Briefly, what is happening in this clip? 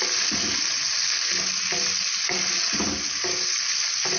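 Diced chicken sizzling in hot ghee and butter in a pan with a steady high hiss, being browned until its colour changes. A spatula stirs and scrapes through the pieces.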